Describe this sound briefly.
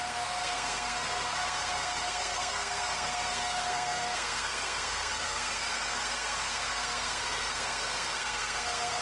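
Home-movie film projector running: a steady motor whir with a thin whine that fades in and out.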